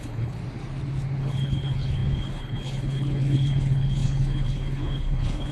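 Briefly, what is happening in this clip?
Steady low mechanical hum in a large underground bus hall.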